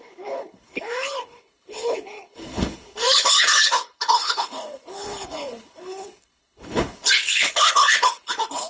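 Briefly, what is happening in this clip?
Baby laughing in about four bouts of high laughter that rises and falls in pitch, with short pauses between.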